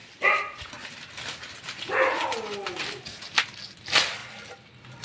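An animal calls twice: first a short call, then a longer one that falls in pitch. A few sharp knocks follow as a whole pineapple is handled against a cutting blade.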